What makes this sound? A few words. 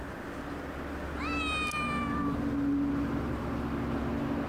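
cat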